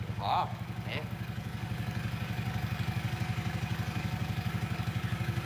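Go-kart engine idling close by with a steady, even pulsing beat, growing slightly louder. A brief voice sound comes just under half a second in.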